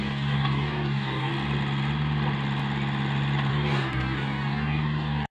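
Komatsu PC58UU mini excavator's diesel engine running steadily under work as the arm and bucket move, with a few faint clicks. The sound cuts off abruptly near the end.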